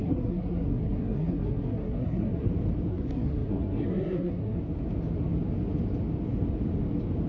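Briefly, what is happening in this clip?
Airliner cabin noise heard from a window seat over the wing: jet engines and airflow making a steady low drone during the descent.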